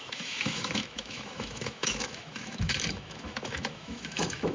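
Handling noise on a handheld phone's microphone: scattered knocks, clicks and rustles, the sharpest about two seconds in.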